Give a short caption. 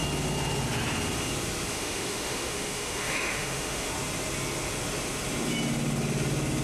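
Steady running hum of a CNC lathe with a thin, high whine that comes and goes. A few sharp metallic clicks are heard as the camshaft workpiece is handled at the chuck.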